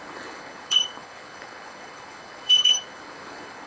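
Xiaomi Yi action camera's built-in beeper sounding as the camera reboots: one short high beep about a second in, then a quick double beep near three seconds.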